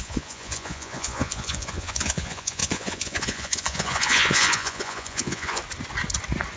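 Hoofbeats of a horse cantering on sandy arena footing, a quick uneven run of thuds that grows louder about halfway through as the horse passes close.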